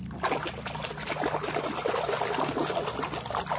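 Water splashing and sloshing as a hand swishes a small toy back and forth through it to wash the mud off. The splashing starts about half a second in and keeps up, busy and irregular.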